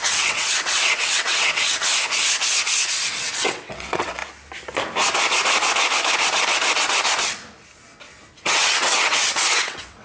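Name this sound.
sandpaper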